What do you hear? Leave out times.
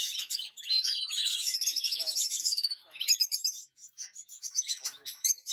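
A chorus of many small caged birds, canaries among them, chirping and twittering over one another in quick, overlapping calls, with a few short dips.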